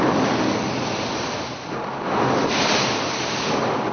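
Rushing wind and sea noise with no tones, swelling about two seconds in and fading toward the end.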